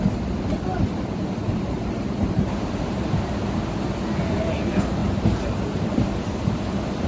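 Electric multiple unit (EMU) local train running, heard from on board: a steady low rumble with the wheels knocking at irregular intervals over the rail joints.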